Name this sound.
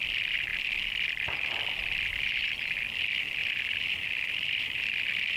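frogs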